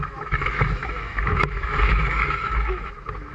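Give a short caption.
River water rushing and splashing past a canoe running shallow riffles, with a low rumble of wind on the microphone. Three sharp knocks.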